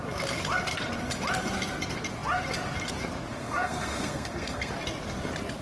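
A bird repeating a short call that rises and then holds one pitch, about once a second, with steady outdoor background noise.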